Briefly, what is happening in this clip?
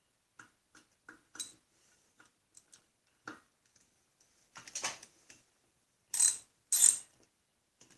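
Ratchet wrench with an Allen-bit socket clicking in short runs as the drive-disc bolts are loosened and backed out.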